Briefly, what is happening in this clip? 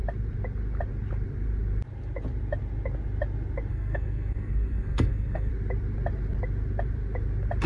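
Inside a car cabin with a steady low hum.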